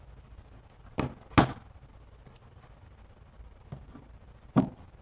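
A few short, sharp knocks, the loudest about one and a half seconds in: cased trading cards being handled and set down on a tabletop.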